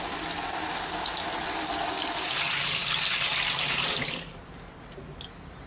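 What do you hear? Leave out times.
Fisher & Paykel Washsmart top-load washer.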